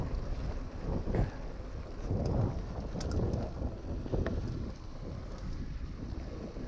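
Wind buffeting the microphone of a handlebar-mounted camera on a mountain bike riding fast down a dirt trail, with a steady rumble of tyres over the dirt. Several jolts and rattles as the bike hits bumps, the strongest about one to four seconds in.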